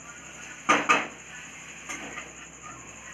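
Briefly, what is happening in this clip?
Spatula knocking against a metal kadhai while stir-frying chow mein noodles.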